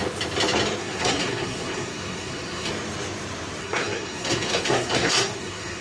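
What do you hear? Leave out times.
Steel kitchen utensils clinking and scraping against a small steel bowl over the griddle, in scattered clusters.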